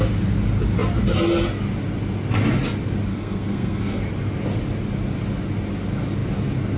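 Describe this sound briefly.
A steady low mechanical hum.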